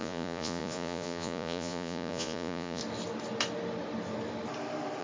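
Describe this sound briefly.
Coloured pencils being handled in their case: a few sharp clicks and light clatter as pencils are picked out.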